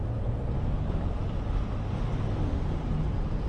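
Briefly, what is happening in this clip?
Road traffic on the bridge's roadway passing alongside.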